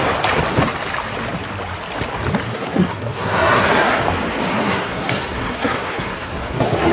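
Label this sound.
water splashing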